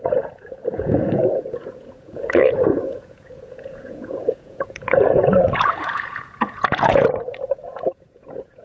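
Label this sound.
water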